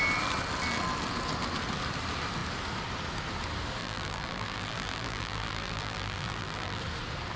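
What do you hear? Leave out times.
HO scale model freight cars rolling past on the track, their wheels making a steady rolling hiss.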